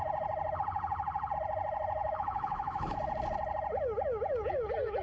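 Police car siren sounding in a rapid pulsing warble, switching about three and a half seconds in to a fast yelp that sweeps up and down about four times a second, over the low rumble of the car's engine.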